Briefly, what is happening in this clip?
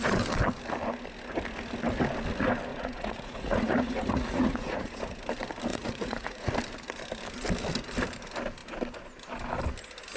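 Mountain bike descending a dirt and rock forest trail: tyres rolling over the ground, with the bike rattling and knocking irregularly over roots and bumps and a steady low hum underneath.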